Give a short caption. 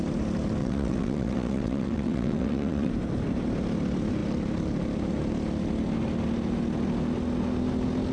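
Racing kart's single-cylinder engine running hard at high revs, heard from onboard.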